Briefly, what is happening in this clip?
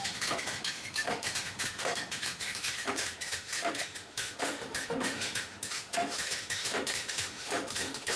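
Steel chaff-cutter blades clanking and clinking as they are worked and handled.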